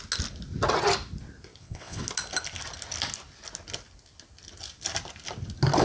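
Packaging being cut open with scissors and pulled off by hand: irregular crinkling and rustling of the wrapping, with snips and clicks. A brief faint metallic ring comes near the end.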